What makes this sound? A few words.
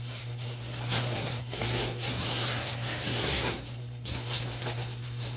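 tissue paper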